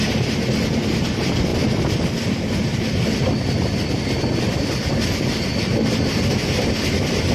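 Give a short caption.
Passenger train coaches running along the track, heard from an open coach door: a steady rumble of wheels and rails.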